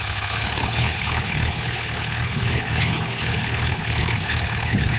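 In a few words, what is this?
tractor engine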